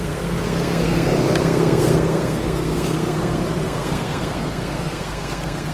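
Steady engine hum of a passing motor vehicle, swelling about one and a half seconds in and then slowly fading away.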